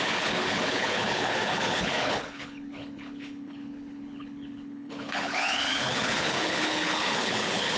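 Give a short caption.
Bosch cordless drill with a diamond hole saw cutting through polystyrene foam.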